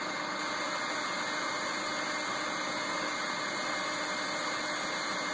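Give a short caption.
Bee vacuum's motor running steadily, drawing air through the hose to suck a honey bee swarm off a tree branch: an even rushing with a faint constant whine.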